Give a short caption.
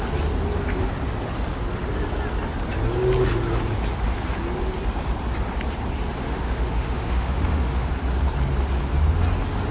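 Insects chirping steadily, a fine high pulsing trill, over a low outdoor rumble.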